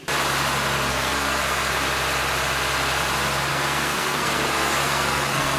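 Truck-mounted crane's engine running steadily while the crane lifts a section of scrapped boat, starting suddenly just after the beginning.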